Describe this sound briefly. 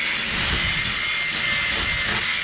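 Angle grinder grinding the edges of steel pieces, cleaning off mill scale and rust to prepare them for welding.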